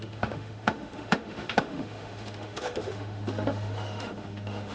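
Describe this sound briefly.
Plastic bumper cover of a BMW E39 M5 knocking and clicking as it is handled and lifted off the car.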